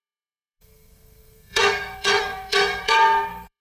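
A short percussion sting of four struck, ringing metallic notes, about half a second apart. Each note dies away, and the last is cut off abruptly.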